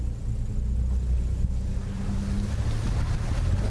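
A 2015 Nissan Frontier Pro-4X's 4.0-litre V6 runs at a steady low pitch as the truck drives a dirt trail. Wind rushing over the microphone grows louder near the end.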